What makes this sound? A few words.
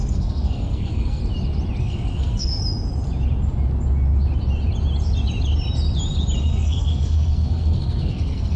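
songbird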